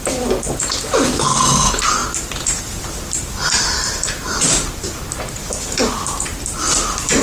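A man's breath and throat sounds, loudest about one and a half seconds in, with soft clicks here and there.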